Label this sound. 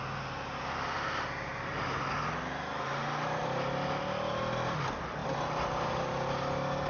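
motorcycle engine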